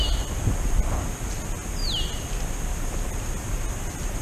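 A bird's short, falling whistle, repeated three times about two seconds apart, over a steady high drone.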